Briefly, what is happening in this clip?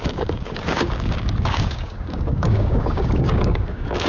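Wind buffeting the microphone over the sea, with scattered crackles and splashes as a blue nylon drogue (sea anchor) is handled and dropped into the water beside the kayak.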